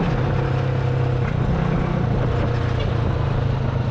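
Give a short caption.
A small Honda motorcycle's engine running as it is ridden along a road.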